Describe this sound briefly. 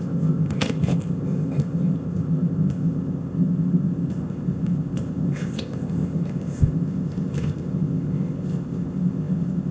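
Scattered small clicks and scrapes of fingers handling an FPV drone's plastic frame and small parts, over a steady low hum.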